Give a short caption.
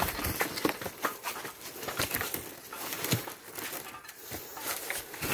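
Footsteps scuffing over loose rocks and dead leaves on a forest trail: irregular soft knocks and rustles.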